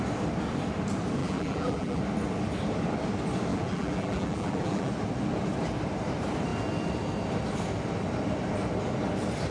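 Steady rumbling noise, even in level and without distinct knocks or clicks, heard from inside a glass traction elevator car as it travels through its shaft in an underground metro station.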